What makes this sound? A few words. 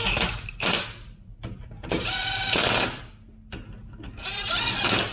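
cordless driver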